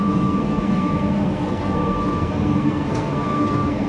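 Steady machine hum with a constant thin high whine over it, unchanging throughout.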